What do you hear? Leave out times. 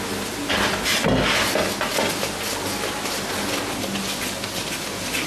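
Hands kneading gingerbread dough on a floured wooden board: soft rustles and knocks as the dough is pressed and turned.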